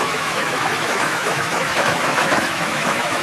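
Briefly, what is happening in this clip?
Steady rush of a forest stream and small waterfall, with splashing as a person wades and swims in the water.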